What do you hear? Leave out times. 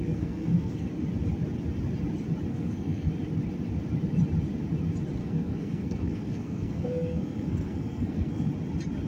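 Steady low rumble of an airliner's cabin in cruise flight: jet engine and airflow noise heard from a window seat.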